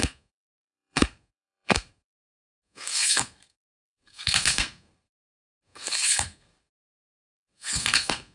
Sound effects > Objects / House appliances
Tripod Leg Unlock/Extend B
Extending and retracting a tripod. Recorded with a Zoom H2n, using only the mid microphone (single cardioid condenser)
camera, extend, lock, monopod, protract, retract, selfie, selfiestick, stick, tripod, unlock